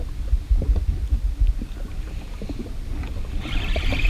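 Low rumble of wind and water lapping at a jet ski's hull, with small irregular clicks as a spinning reel is wound in against a hooked fish. A short hiss near the end.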